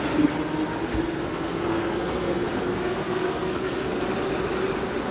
Soundscapes > Urban
A passing tram moving away while accelerating on a busy street. Recorded from an elevated position relative to the tram, using the default device microphone of a Samsung Galaxy S20+. TRAM: ForCity Smart Artic X34